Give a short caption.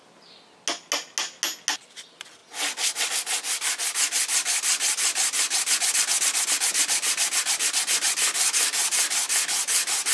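A chisel pares glued-in walnut plugs flush with the wood.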